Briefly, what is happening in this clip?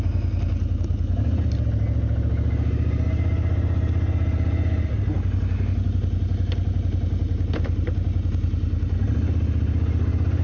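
Can-Am Outlander ATV engine running steadily under way on a dirt trail, its pitch swelling and easing a few times with the throttle.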